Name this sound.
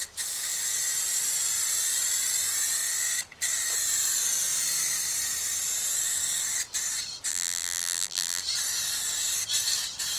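spray can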